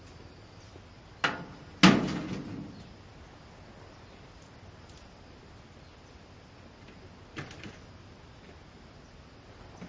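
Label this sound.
tractor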